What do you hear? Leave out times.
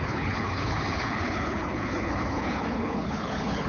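Two jet airliners pass low overhead one after the other on approach to land. Each brings a swelling jet engine roar with a sweeping whine that dips in pitch and climbs again as it goes over.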